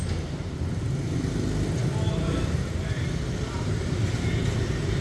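Street traffic with motorbikes and a car passing close by: a steady low engine rumble and road noise.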